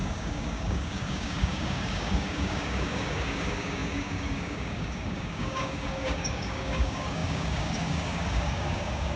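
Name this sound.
steam train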